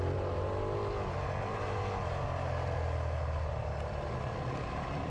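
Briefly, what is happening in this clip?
Single-cylinder enduro motorcycle engine running under way, the revs rising and falling again and again as the rider works the throttle through the gears.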